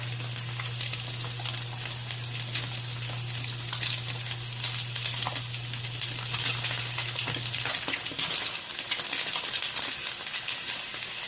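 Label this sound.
frying eggs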